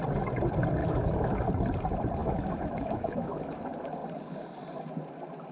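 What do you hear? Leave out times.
Scuba diver breathing through a regulator underwater.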